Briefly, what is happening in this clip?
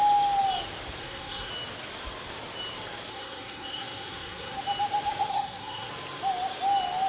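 Owls hooting again and again over the steady rush of a shallow stream running over rocks.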